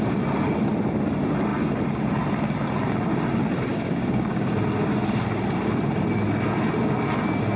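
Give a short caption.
A Royal Navy AgustaWestland Merlin helicopter.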